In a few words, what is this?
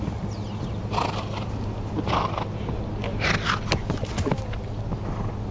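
ambient noise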